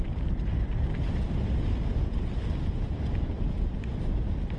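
Wind buffeting the microphone of a camera on a moving mountain bike: a steady, loud low rumble.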